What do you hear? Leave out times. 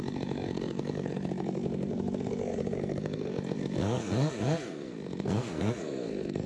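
A Stihl MS 462 chainsaw, a 72 cc two-stroke fitted with a Westcoast Saw Bark Box dual-port muffler, running at high revs while cutting through a thick trunk. Its engine note sags and recovers over and over as the chain loads up in the cut.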